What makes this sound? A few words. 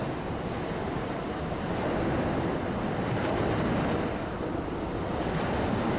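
ocean waves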